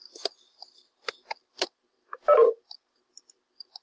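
A handful of sharp, isolated clicks of a computer mouse and keyboard as a subscript letter is typed and formatted, with one brief louder sound about two and a half seconds in.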